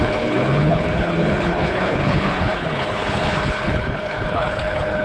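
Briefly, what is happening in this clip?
Longboat outboard motor running under way.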